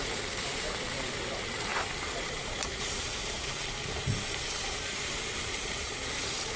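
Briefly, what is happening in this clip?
Pig intestines sizzling on a wire grill rack, a steady hiss.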